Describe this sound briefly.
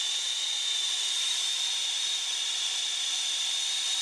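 Lit brazing torch burning with a steady hissing rush and a constant high whistle.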